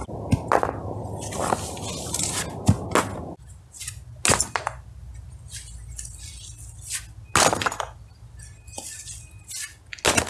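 Rough fieldstones thrown onto a pile of stones, each landing with a sharp clack of rock on rock; about half a dozen knocks at uneven intervals.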